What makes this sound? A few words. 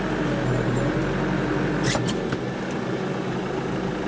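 tractor engine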